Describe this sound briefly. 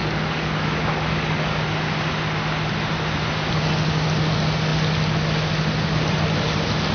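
Fire apparatus engines running steadily at a working fire, a constant low drone over a steady hiss.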